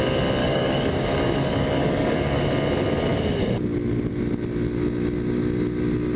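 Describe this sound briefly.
Kawasaki KLX250SF's single-cylinder four-stroke engine through a Muzzy exhaust, pulling hard with its note rising and dropping again and again through the gears, under heavy wind rush on the camera.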